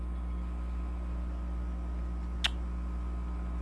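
Steady low electrical hum with a faint hiss under it, and a single short click about two-thirds of the way through.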